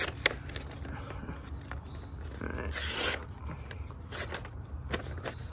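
Small carbon-steel fixed-blade knife slicing through a hand-held sheet of paper in a sharpness test: a few short scraping, rustling cuts, the longest about three seconds in, with light ticks of the paper between them.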